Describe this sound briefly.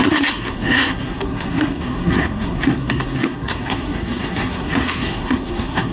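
Close-up crunching and chewing of packed freezer frost: sharp crunches as it is bitten.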